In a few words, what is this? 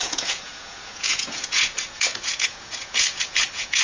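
pepper grinder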